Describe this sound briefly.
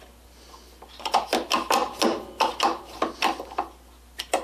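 Goodell Pratt No. 22 spiral push screwdriver pumped by hand to drive a screw into wood.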